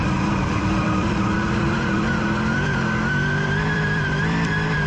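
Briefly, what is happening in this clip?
Speedway race car's engine heard from inside the cockpit, loud and continuous, its pitch rising and falling as the throttle comes off and back on around the dirt oval.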